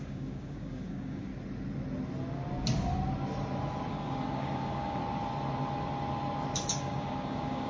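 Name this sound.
amplifier fan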